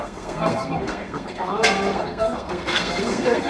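Background voices of diners chattering and a television in a busy restaurant, with the light clink of dishes.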